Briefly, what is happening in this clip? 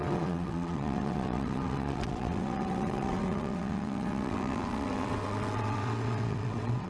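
Caterham 270R's Ford Sigma four-cylinder engine under hard acceleration, heard from the open cockpit.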